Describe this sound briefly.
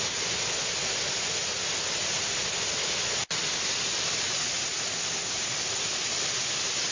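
Waterfall cascading over rock ledges: loud, steady rushing of falling water.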